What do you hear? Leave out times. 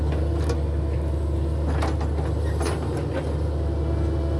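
Hitachi hydraulic excavator's diesel engine running steadily under load as it digs into and crawls along a steep dirt slope, with occasional sharp knocks.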